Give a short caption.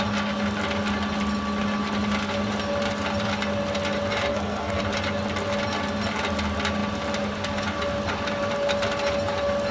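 Small flat-die biomass pellet mill running under load, pressing out pellets: a steady mechanical hum with a few held tones and a dense, fine clicking.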